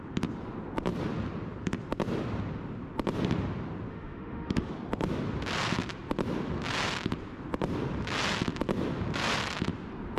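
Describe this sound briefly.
A 30 mm, 49-shot consumer firework cake firing shot after shot.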